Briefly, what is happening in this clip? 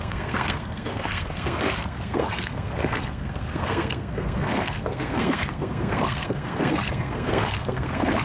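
A car driving through heavy rain on a wet road: a steady low rumble under a continuous hiss of rain and spray, with frequent sharp splashes and drops.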